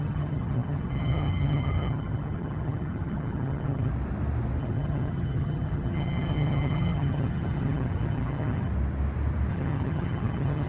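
CAF Urbos 100 tram approaching and pulling into the stop, its low running rumble growing louder in the second half. Two short high tones sound over it, about five seconds apart.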